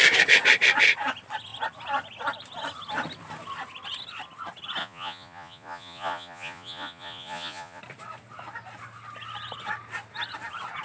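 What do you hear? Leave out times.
A flock of ducklings peeping continuously in many overlapping high calls.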